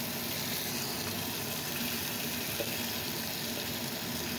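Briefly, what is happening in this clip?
Small whole fish shallow-frying in a little hot oil in a wok: a steady sizzle.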